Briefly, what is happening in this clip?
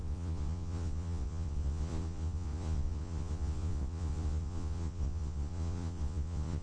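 Cabin noise of a Robinson light helicopter in flight: a loud, steady drone of the piston engine and rotor, heaviest in the low end.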